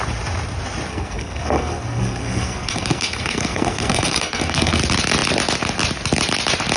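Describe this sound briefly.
Ground fountain firework burning.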